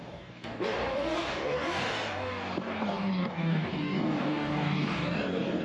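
Supercar engines running close by; about a second in one revs up sharply, its pitch rising and falling before settling to a steady note.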